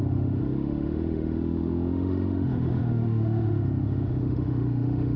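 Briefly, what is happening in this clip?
MRF 140 RC-Z pit bike's four-stroke single-cylinder engine running under load while riding, its pitch rising and falling as the throttle is opened and closed.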